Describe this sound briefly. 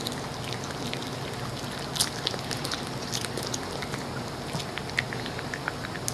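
Small dog chewing a dental chew stick: faint, irregular crunching and clicking bites throughout, over a low steady room hum.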